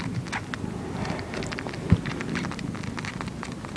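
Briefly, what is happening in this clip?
Domestic cat suckling on her own nipples: many small wet clicks of sucking over a low purr.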